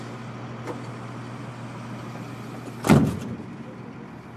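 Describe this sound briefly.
Military truck engine idling with a steady hum, heard from inside the cab.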